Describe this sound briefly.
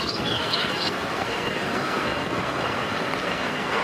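City street traffic noise.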